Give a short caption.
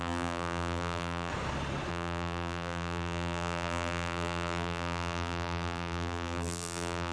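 Heavy diesel trucks (a snowplow truck and dump trucks) driving slowly past, their engines running steadily.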